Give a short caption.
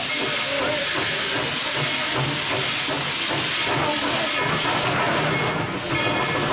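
Narrow-gauge steam locomotive No. 190 venting steam: a steady, loud hiss, with faint high tones coming and going over it.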